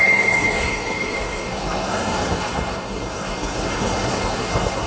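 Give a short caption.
Small waves washing onto a sandy beach.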